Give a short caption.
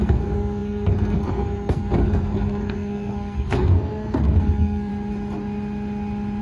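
Kenworth/Leach 2RIII rear-loader garbage truck running with a steady hum from its engine and packer hydraulics, while plastic garbage carts knock against the hopper as they are tipped and emptied, several sharp bangs scattered through.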